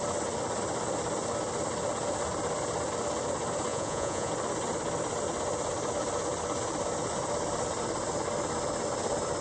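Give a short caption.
A steady high hiss, even throughout, with no separate sounds standing out from it.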